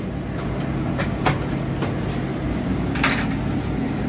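Commercial kitchen ambience: a steady low hum of extraction and fryer equipment, with a couple of sharp knocks of handled utensils or counter items about one and a half seconds in and a brief rustling scrape a little past three seconds.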